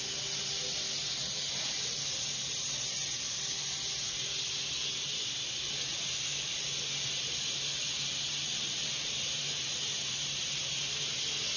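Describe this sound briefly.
A steady, high-pitched hiss, like escaping air.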